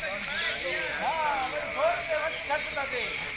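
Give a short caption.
Rural outdoor ambience: indistinct distant voices and short calls keep overlapping, over a steady high-pitched whine.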